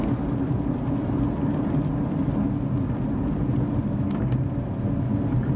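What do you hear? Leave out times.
Steady in-cabin driving noise of a car moving on a wet road: a constant low engine and road drone with tyre hiss from the wet pavement.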